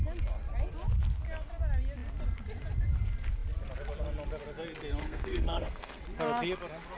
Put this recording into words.
This is a walk around the Kukulcan Pyramyd in Chichen Itza. Tascam DR-40 internal mics. Windy day.